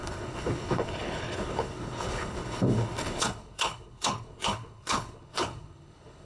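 Hand hammer blows on the fan clutch nut, struck to break the nut loose while the water pump pulley is braced against turning. A softer knock, then six sharp strikes, about two a second, each with a short ring.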